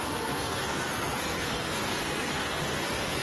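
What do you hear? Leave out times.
Mountain river rapids rushing over boulders.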